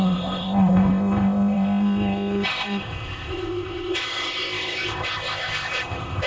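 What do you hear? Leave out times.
Several tractor horns sounding one after another and overlapping at different pitches.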